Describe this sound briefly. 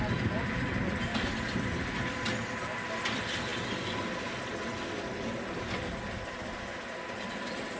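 Steel roller coaster car running on its track, a steady rumbling noise, with people's voices over it.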